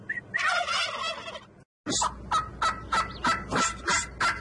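Domestic turkey toms gobbling. One long, rattling gobble comes about half a second in; after a brief break there is a steady run of quick gobbling calls, about three a second.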